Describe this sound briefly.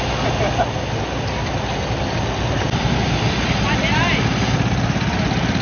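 Steady low rumble of road traffic and idling vehicle engines, with indistinct voices of bystanders talking throughout.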